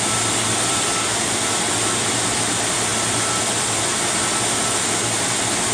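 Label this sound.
cutting torch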